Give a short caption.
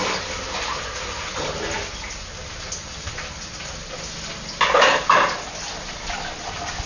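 Food sizzling in hot oil in a wok over a gas flame, a steady hiss.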